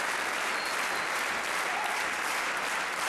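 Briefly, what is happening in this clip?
Large concert-hall audience applauding.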